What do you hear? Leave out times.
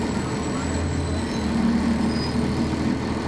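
Cummins ISC diesel engine of a 1999 NovaBus RTS transit bus heard from inside the bus, running steadily with a low drone and body rumble.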